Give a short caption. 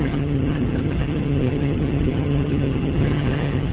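New Holland tractor engine running steadily, with a held drone over the engine noise.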